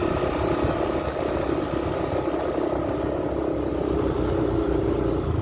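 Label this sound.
vehicle engine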